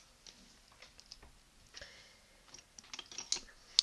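Irregular small clicks and taps of makeup items being handled close to the microphone, with a brief soft rustle about halfway through and a sharper click at the end.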